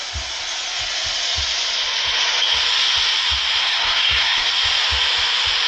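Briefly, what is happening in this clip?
Rushing rolling noise of a freight train approaching, growing steadily louder, with irregular low thumps underneath.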